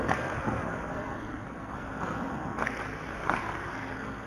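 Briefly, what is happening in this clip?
Ice hockey play: a steady hiss of skates scraping across the ice, with scattered sharp knocks of sticks and puck.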